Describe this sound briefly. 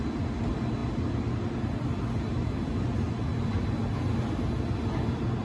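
BLOHM Precimat CNC creep-feed grinder running with a steady low machine hum.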